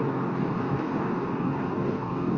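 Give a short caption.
Can-Am Ryker Rally's three-cylinder engine running under way, with a steady rush of wind and road noise.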